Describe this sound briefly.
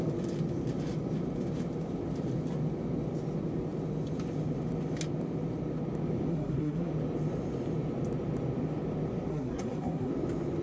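Steady cabin rumble of an Airbus A320 taxiing, heard from inside the cabin over the wing, with the engines at low taxi thrust and a faint low drone. A few faint clicks come through.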